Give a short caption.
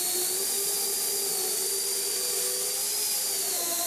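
Electric ducted fans of a Do-31 VTOL RC model running with a high whine.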